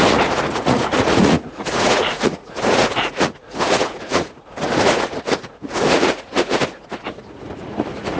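Plastic sacks of wood pellets being handled and stacked: a run of rustling, scraping thumps, about one a second.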